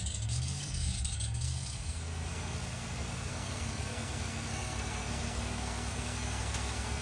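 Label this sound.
car engine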